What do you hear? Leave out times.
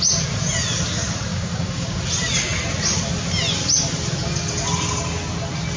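Birds calling in forest.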